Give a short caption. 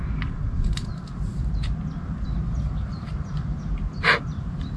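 Outdoor ambience of small birds chirping in quick short falling notes over a steady low rumble.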